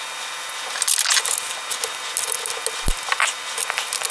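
Light plastic clicks and rattles of an AA battery carrier being handled and slid back into a cordless electric screwdriver's handle, with one sharp click about three seconds in as it seats. The carrier is being reseated to get past bad battery contacts.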